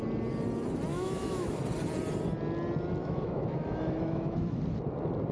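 Suzuki RG500's square-four two-stroke engine pulling under acceleration on the road, its pitch climbing steadily with a brief dip and recovery about a second in. Heavy wind rushes over the microphone.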